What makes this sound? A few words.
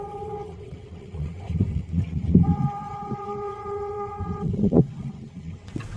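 foghorn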